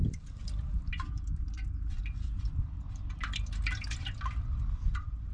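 Water dripping and splashing in a quick scatter of small drops, thickest a little past the middle, over a steady low rumble.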